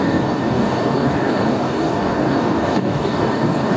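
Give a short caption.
Steady, loud industrial rumble, heavy-machinery noise of the kind at a steel plant's slag dump, with a couple of faint clicks.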